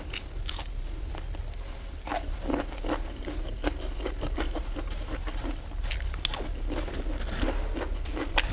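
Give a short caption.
Close-miked eating: mouth sounds of chewing fried rice and Manchurian balls, with crunching of fried pakoda and fingers scraping rice on a steel plate, as a string of small clicks and crackles.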